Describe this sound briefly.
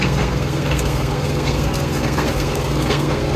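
Hands working on jalapeño poppers on a foil-lined tray: scattered crinkles, clicks and small knocks over a steady low hum.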